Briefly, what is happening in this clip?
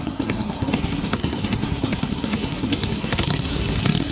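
1948 Indian Chief's V-twin motorcycle engine running and being revved, its pitch rising and falling repeatedly, with a few abrupt jumps in the sound where clips are cut together.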